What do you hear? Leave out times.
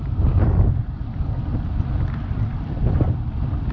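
Wind rushing over the microphone of a camera on a moving tandem bicycle, a steady low rumble, with a few brief knocks scattered through it.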